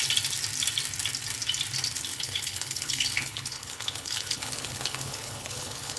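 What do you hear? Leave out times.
Meat kebab patties frying in a flat black pan on a gas burner: a steady sizzle with many small crackles.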